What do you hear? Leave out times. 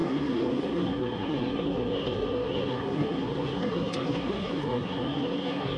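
An engine on a bowfishing boat running steadily, a constant drone with no change in speed.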